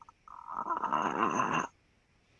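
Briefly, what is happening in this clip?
A young man's strained, breathy vocal sounds in several short pushes.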